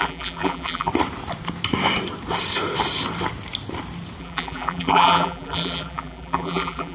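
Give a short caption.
Close-up eating sounds: a spoon scraping and clicking against the food on a banana leaf, with wet chewing and lip-smacking.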